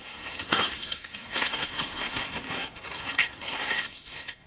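Metal cleaver and axe blades clinking and scraping against one another and the concrete as they are pulled out of a woven plastic sack, a few sharp clinks about a second apart.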